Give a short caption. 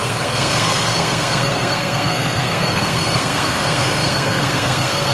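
Steady outdoor background noise.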